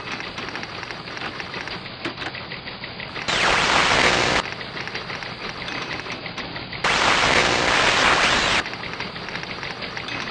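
Crackling, static-like noise with two louder bursts of hiss, one about a third of the way in and a longer one past the middle. It cuts off suddenly near the end.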